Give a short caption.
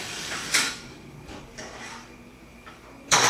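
Kitchen sounds: a steady frying sizzle with a few sharp clinks of utensils or pans.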